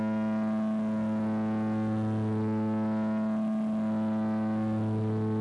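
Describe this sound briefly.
Propeller aircraft engines droning steadily, heard from inside the cabin, with a slow, regular throb in the low hum.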